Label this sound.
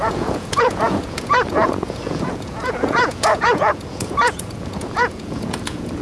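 dog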